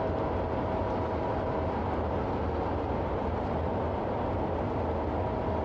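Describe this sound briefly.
Cargo ship's diesel engine and machinery running under way, a steady low rumble with a faint steady whine on top.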